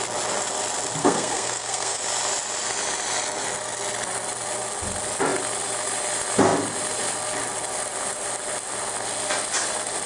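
Fiber laser engraving machine deep-engraving a metal buckle: a steady hiss and buzz as the beam ablates the metal, with short falling chirps about one, five and six seconds in.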